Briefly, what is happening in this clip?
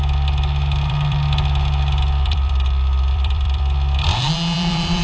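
Small two-stroke gas engine of a Losi 5ive-T 1/5-scale RC truck idling steadily.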